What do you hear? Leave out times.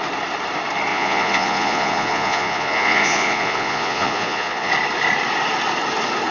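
Tatra 815 8x8 trial truck's engine working slowly under load through soft sand.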